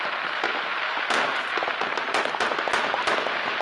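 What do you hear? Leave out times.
Starmine fireworks, shells fired from the water, bursting in a rapid, irregular run of sharp bangs over a continuous crackle.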